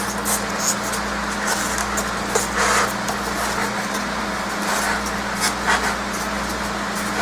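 Steady hum and airy hiss of an electric fan blowing on the bench, with brief scratchy rustles now and then as pieces of rigid foam insulation are handled and pushed into gaps in a foam board.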